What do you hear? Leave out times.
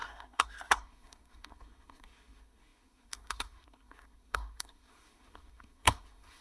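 Plastic back cover of a Nokia 7650 phone being pressed and slid open by hand: fingers rubbing on the plastic, with a scatter of sharp plastic clicks.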